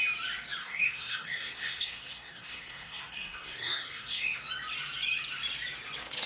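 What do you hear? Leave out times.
A roomful of small cage birds, canaries and finches, chirping and calling over one another in a dense, continuous chatter of short, high calls.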